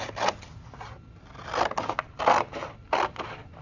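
Scissors snipping through thin manila file-folder card in a run of short, irregular cuts along a traced line.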